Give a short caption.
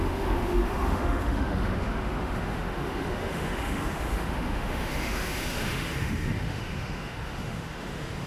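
Town street ambience with cars passing along the road.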